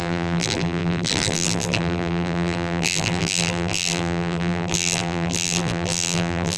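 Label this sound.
ratchet wrench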